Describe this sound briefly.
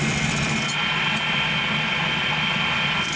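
Homemade bench grinder, a washing-machine motor belt-driving a grinding wheel and a buffing wheel, running steadily with nothing against the wheels: a low hum with a steady high whine.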